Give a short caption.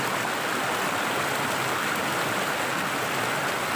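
Stream water rushing and splashing over rock slabs close to the microphone, a steady even rush of white water.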